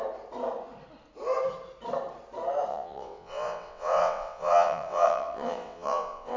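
Two voices, a man's and a woman's, in wordless free improvisation: a rapid string of short pitched vocal cries, roughly two a second, many swooping up and down in pitch.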